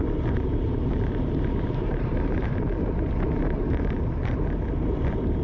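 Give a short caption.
Steady wind rush over the microphone and road noise from a camera riding along in a bicycle race, a constant low rumble with scattered light clicks.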